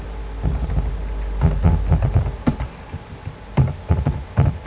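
Computer keyboard being typed on in short runs of keystrokes with pauses between, entering a username and password at a console login prompt.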